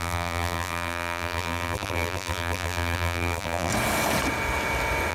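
HP Color LaserJet Pro M177fw colour laser printer running as it prints a supplies status report: a steady hum and whine, with a few sharp clicks in the middle.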